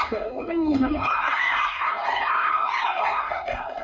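A group of people laughing and calling out over one another, several voices at once in a small room.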